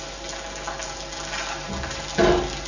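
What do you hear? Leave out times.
Puri sizzling steadily in oil and ghee in a nonstick frying pan over a high gas flame.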